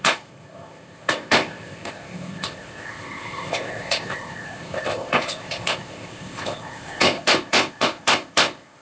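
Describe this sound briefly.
Hammer striking metal on a motorcycle brake shoe at the bench.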